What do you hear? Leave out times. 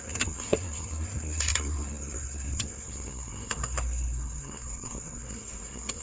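Small clicks and rattles of electrical wires, connectors and corrugated plastic conduit being handled while a bilge pump's leads are connected at a boat battery.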